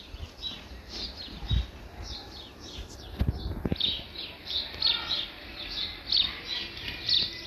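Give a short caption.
Water sloshing and splashing in short, repeated strokes.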